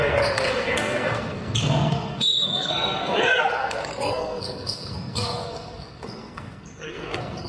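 Basketball game in a gym: the ball bouncing and hitting the floor, sneakers squeaking on the hardwood and players' voices calling out, all echoing in the hall.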